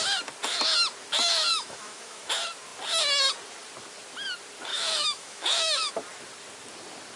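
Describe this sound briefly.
A rabbit screaming in distress as a mongoose bites into it.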